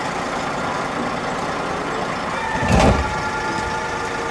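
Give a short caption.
Automated side-loader garbage truck running, with a steady whine over the engine as its hydraulic arm reaches for and lifts a wheeled trash cart.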